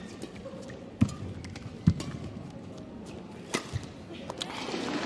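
Badminton rally: sharp racket strikes on the shuttlecock and thuds of players' footwork on the court, one knock every second or so, two of them heavier. Near the end a louder, steady wash of noise rises as the point ends.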